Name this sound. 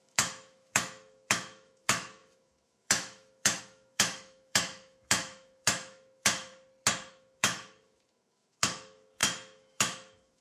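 hammer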